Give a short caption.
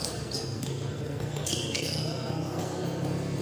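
A football being kicked and bouncing on a hard court in a hall, a series of sharp knocks, with players' voices calling out and short squeaks in between.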